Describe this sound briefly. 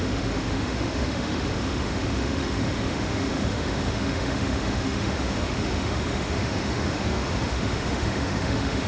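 EF65 electric locomotive moving slowly past with a steady whirring hum from its blowers.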